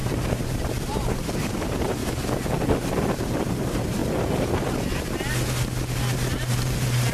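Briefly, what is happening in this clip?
A pontoon boat's motor running steadily at cruising speed, a constant low drone under wind buffeting the microphone and water rushing past the hull.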